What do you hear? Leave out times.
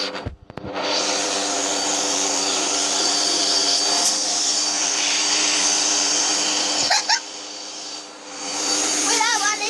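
Household vacuum cleaner running steadily, a constant motor hum with a hissing airflow.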